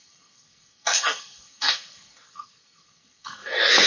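A few short clicks from a computer mouse, a double click and then a single one, then a louder breath-like sound about a second long near the end.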